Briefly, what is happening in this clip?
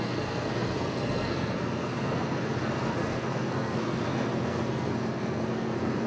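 Semi truck's diesel engine idling steadily, a loud, even low throb close by.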